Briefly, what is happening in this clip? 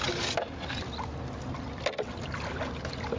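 Shallow water sloshing and trickling as fish are handled and dropped into a floating plastic tub.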